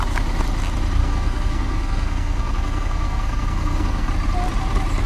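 Honda Africa Twin's parallel-twin engine idling steadily with the bike stopped, with one sharp click just after the start.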